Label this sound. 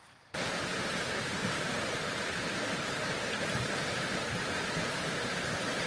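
stream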